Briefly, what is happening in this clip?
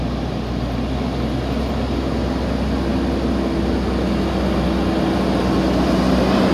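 JCB 3DX backhoe loader's diesel engine running under load as the machine drives and pushes soil with its front bucket.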